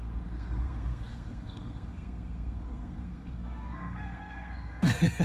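Chickens calling: faint calls from about three and a half seconds in, then a quick run of three or four loud, sharply falling calls near the end, over a steady low rumble.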